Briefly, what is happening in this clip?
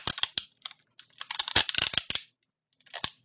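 Clear packing tape being pulled off the roll and wound around a battery pack.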